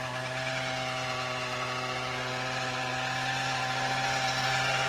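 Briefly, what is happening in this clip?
Gas-engined 800-size Century RC helicopter in flight: a steady two-stroke engine and rotor drone, its higher tones slowly sliding down and up as the helicopter moves about.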